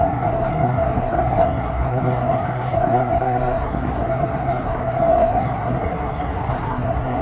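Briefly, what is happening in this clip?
JR East E233 series 0 electric train, heard from inside the car: the Mitsubishi IGBT inverter and traction motors hum over the rumble of the running gear.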